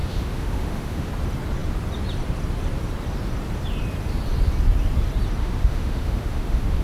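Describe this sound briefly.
Wind blowing across an open wheat field: a steady hiss with gusty low rumble from wind on the microphone. A few faint, short high chirps come and go throughout.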